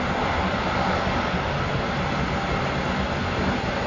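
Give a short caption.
Alex regional express train running along the line, its steady rolling noise heard from inside at the rear of the train, with a low steady hum underneath.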